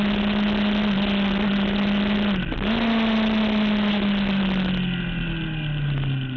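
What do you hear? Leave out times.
Sport motorcycle engine heard onboard at racing speed with wind rush.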